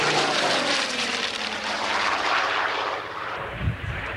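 Supermarine Spitfire's piston engine and propeller passing overhead, its pitch falling as it goes by and the sound easing off after about three seconds. A brief low thump near the end.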